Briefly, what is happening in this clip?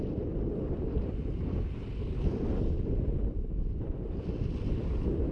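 Strong wind buffeting the action camera's microphone, with small waves washing over the rock ledge.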